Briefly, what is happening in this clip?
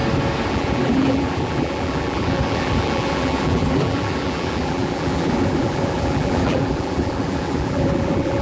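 Truck mixer and trailer concrete pump running steadily as concrete pours down the chute into the pump hopper.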